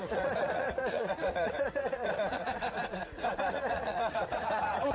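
Laughter and chuckling mixed with talk, in high, sliding voices.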